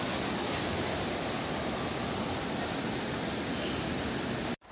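Steady rush of floodwater pouring and splashing, cutting off abruptly near the end.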